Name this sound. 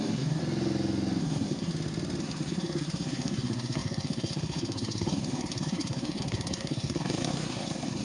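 motorcycle engine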